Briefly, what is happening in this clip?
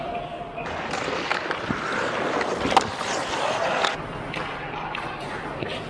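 Ice hockey play close to the net: skate blades scraping and carving on the ice, with sticks and puck making sharp hits.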